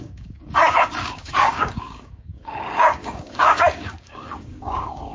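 Jack Russell terriers barking: four loud sharp barks in two close pairs, then a few quieter barks, as the dogs squabble.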